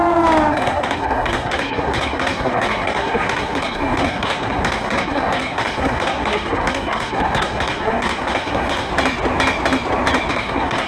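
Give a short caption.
WAP-7 electric locomotive hauling the Rajdhani Express sounds its horn as it passes at speed.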